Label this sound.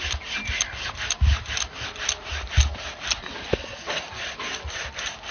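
rolling pin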